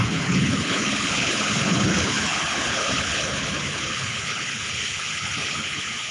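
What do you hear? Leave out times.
Traffic on a rain-soaked road: cars and motorbikes passing, tyres hissing on the wet asphalt in a steady wash of noise.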